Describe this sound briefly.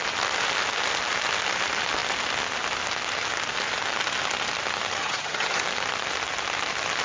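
Heavy downpour drumming steadily on a BE-X tarp stretched just overhead, a dense even hiss of rain on the fabric. A short low rumble comes late on.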